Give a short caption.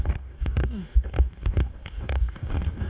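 Skis sliding and scraping over packed spring snow on a downhill run, with many irregular knocks and a low wind rumble on the microphone.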